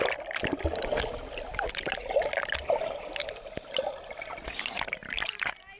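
Seawater splashing as a handheld camera goes under, then muffled underwater sound: gurgling and bubbling with many short crackling clicks, and a few louder splashing bursts near the end.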